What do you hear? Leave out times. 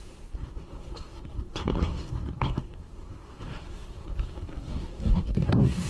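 Stiff glossy pages of a hardcover lift-the-flap picture book being turned and handled: a series of rustling page sweeps with soft knocks and thumps.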